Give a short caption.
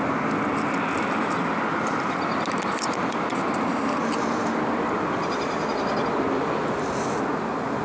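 Steady outdoor background noise.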